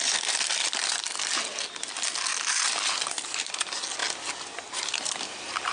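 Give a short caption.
Clear plastic zip bag crinkling as it is handled.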